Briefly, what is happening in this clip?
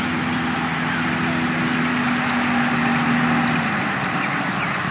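A steady low engine-like hum over a hiss of outdoor background noise.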